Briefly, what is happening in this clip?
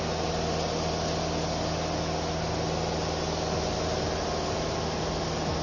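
Concrete mixer truck's diesel engine running steadily, a continuous low engine hum.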